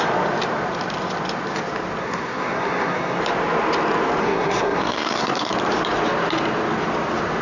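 Cardstock being folded and creased by hand: light paper rustling with a few scattered small clicks and taps, and a denser rustle about five seconds in.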